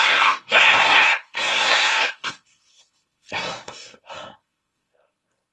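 A man sneezing three times in quick succession, each sneeze a loud burst under a second long, followed a second later by two quieter short sounds.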